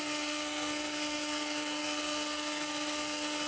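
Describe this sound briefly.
Vertical hydraulic clothing baler's pump motor running with a steady machine whine.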